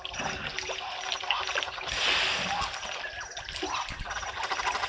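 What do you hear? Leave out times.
African elephants drinking at a waterhole, water splashing and sloshing as trunks dip into and swish the surface, with two louder splashes.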